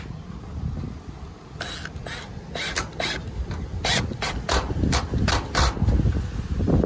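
A run of about a dozen sharp clicks and knocks from handling the steel shed's panels and screws, over a low rumble.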